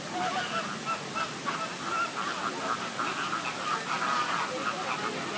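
A flock of waterbirds calling over one another: a steady, dense chatter of many short, overlapping calls.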